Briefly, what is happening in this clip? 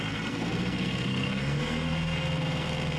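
A 50-year-old 4-horsepower outboard motor throttled up from idle.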